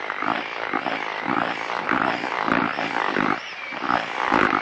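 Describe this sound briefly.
Cordless drill spinning a whisk paddle through wet groundbait in a plastic bucket: continuous churning of the over-wetted mix with an uneven pulsing as the paddle works round the bucket.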